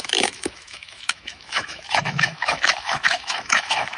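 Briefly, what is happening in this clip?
Giant panda chewing and crunching chunks of pumpkin.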